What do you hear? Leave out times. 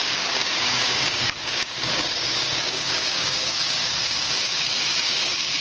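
N-scale Fleischmann InterCity model train running on the track, a steady hissing rattle of wheels on rail and the small motor, swelling and easing as the train passes close.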